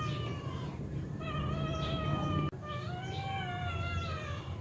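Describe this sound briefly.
A cat meowing repeatedly.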